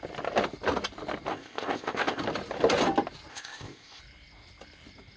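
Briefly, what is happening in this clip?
Rummaging in the storage box under an auto-rickshaw's seat: a sharp thump.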